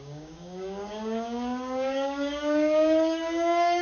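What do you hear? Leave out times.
Brushless RC-type motor spinning a compact disc up to high speed.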